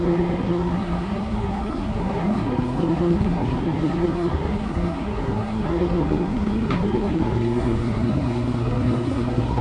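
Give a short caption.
Mercedes-Benz Citaro Facelift LE city bus engine idling steadily while the bus stands, its note shifting slightly a couple of times, with a few short clicks.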